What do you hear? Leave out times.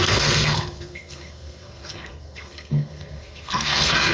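Water gushing and splashing out of a large soaked sponge as it is squeezed by hand into a metal sink.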